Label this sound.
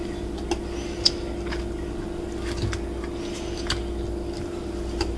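spoon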